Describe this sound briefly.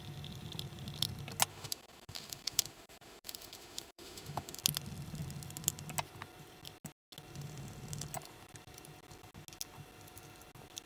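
VEX IQ controller being reassembled by hand: faint, scattered clicks and knocks of the plastic shell being handled and fitted together, with a few abrupt breaks where the fast-forwarded footage is cut.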